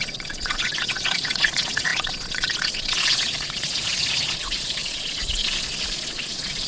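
Breaded trout chunks frying in hot oil in a cast iron skillet: a steady sizzle full of small crackling pops. It swells for a moment about five seconds in, as another piece goes in.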